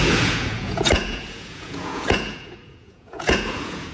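Slide hammer pulling the pump cover out of a Chevrolet Silverado 8-speed automatic transmission case: the steel weight is slammed against its stop three times, about a second apart, giving sharp metallic clacks that each ring briefly.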